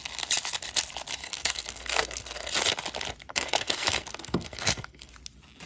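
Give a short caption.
Plastic cello-pack wrapper of a trading-card pack crinkling and tearing open in gloved hands.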